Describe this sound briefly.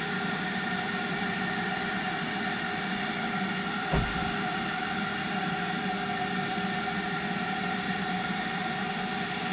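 A steady mechanical drone of a motor or engine running.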